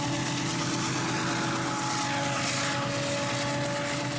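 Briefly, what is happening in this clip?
Diesel-electric freight locomotives running as they pull past, a steady engine drone with several held tones, with the hopper cars rolling along behind them.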